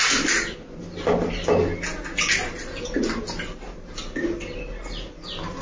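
Crisp fried puri shell cracking as fingers poke it open, loudest just after the start, with a few smaller crackles after it. Then soft wet sounds as the puri is dipped in the pani and raised to the mouth near the end.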